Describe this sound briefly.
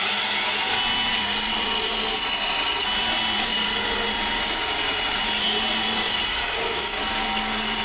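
Benchtop band saw running and cutting through small plywood pieces, a steady machine hum under the hiss of the blade in the wood.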